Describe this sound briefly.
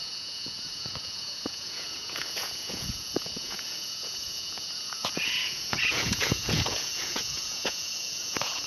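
Steady high chirring of crickets.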